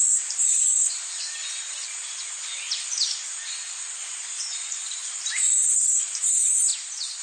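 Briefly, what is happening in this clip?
Birds chirping in quick runs of short, high calls over a steady high-pitched insect hum.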